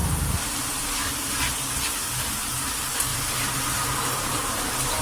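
Diced chicken breast sizzling steadily in a frying pan, with a few faint crackles.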